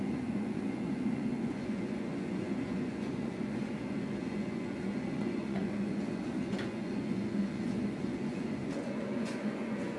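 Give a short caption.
Forge burner running with a steady, loud rushing noise.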